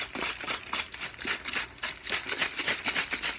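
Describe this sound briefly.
Thin plastic water bottle crinkling and crackling in the hand in a quick, irregular run of small crackles as it is handled. The bottle has just cracked.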